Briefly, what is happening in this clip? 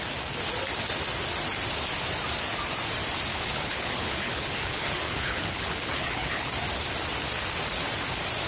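Heavy rain pouring steadily onto a flooded path, a constant dense hiss of drops striking standing water.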